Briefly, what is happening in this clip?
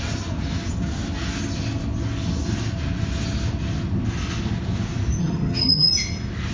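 Electric commuter train running, heard from inside the carriage: a steady rumble of wheels on the track with a faint steady whine.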